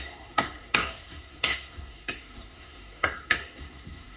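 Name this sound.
stirring spoon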